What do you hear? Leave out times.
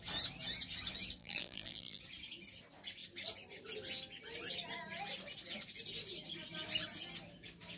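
A colony of sogon (brown-throated sunbirds) calling together: a busy, overlapping mix of sharp high chirps and rapid twittering notes from several birds at once, with a few louder calls standing out.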